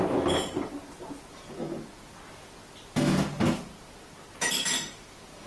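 Samsung Eco Bubble front-loading washing machine tumbling laundry during a fast wash, the clothes dropping in the drum with irregular knocks and clinks, the loudest about three seconds in and again near five seconds, quiet between.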